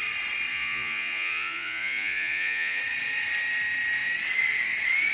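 WLtoys V955 micro RC helicopter's electric motors running on the ground for a tail check: a high, steady whine with a second tone that dips, then climbs as the throttle and sticks are moved. It cuts off near the end.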